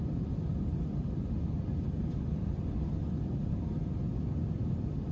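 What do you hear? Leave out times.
Airbus A320-200 engine and airflow noise heard inside the passenger cabin: a steady low rumble that holds level, without a clear rise or fall.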